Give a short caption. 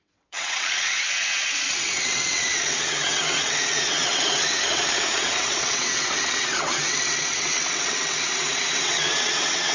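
Hychika 18 V one-handed cordless chainsaw with an 8-inch bar cutting through a log, its electric motor whining steadily as the chain chews the wood.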